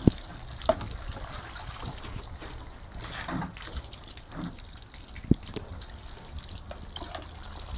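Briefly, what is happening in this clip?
Water poured from a plastic mug splashing and trickling over a wet dog's coat as it is rinsed, scoop after scoop. A few sharp knocks stand out.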